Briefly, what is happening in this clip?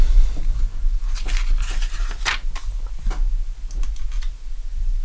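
LEGO plastic pieces clicking and rattling as they are handled, pulled apart and pressed together.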